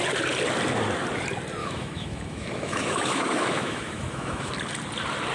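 Small waves washing up onto the sand at the water's edge, the wash swelling and fading twice.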